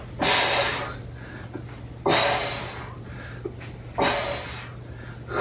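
A man breathing out hard through his mouth with each crunch, four forceful breaths about two seconds apart.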